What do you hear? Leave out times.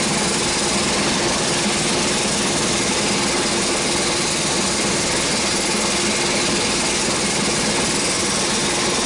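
Saab 340 turboprop engines running steadily on the ramp.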